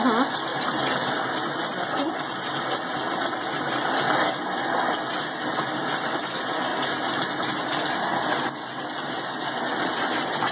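Jetted bathtub's pump running with a steady hum, churning the bathwater.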